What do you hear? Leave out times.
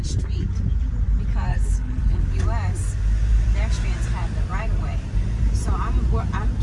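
Steady engine and road rumble inside the cabin of a van on the move, with a voice talking over it.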